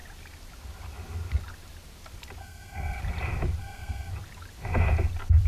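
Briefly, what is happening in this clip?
Kayak paddling.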